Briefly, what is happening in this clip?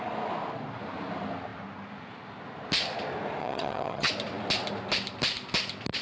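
Toy cap pistol firing powder caps.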